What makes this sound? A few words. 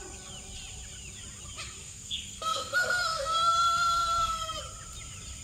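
rooster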